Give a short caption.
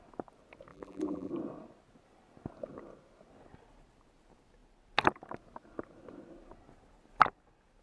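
Muffled gurgling and sloshing of river water around a waterproof action-camera housing at the surface. It swells in a few rumbling surges.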